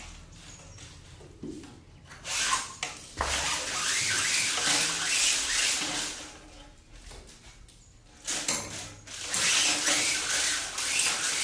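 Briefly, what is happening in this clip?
Rubbing and scraping handling noise in two long stretches.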